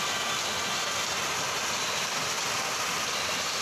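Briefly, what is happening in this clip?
Steady rush of a shallow stream pouring in white-water cascades over rock ledges.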